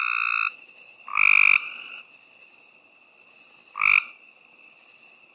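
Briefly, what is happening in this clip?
Gray treefrogs calling: about fifteen short, loud trilled calls at irregular intervals.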